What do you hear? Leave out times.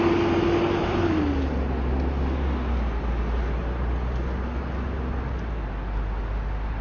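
Steady road traffic rumble on a wide city avenue.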